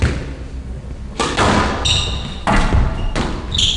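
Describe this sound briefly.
Squash rally: a quick run of sharp ball strikes off rackets and the court walls, with high squeaks of players' shoes on the court floor.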